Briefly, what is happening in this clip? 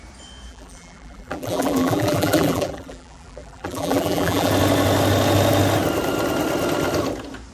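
Bernina B 770 Quilter's Edition Plus sewing machine stitching quilt pieces in three runs.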